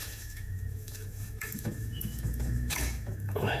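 A few light clicks as the plastic brake vacuum hose connector is twisted and pulled off the vacuum pump of a 2012 Mercedes-Benz GL350 BlueTec, the sharpest click about three seconds in, over a low steady hum.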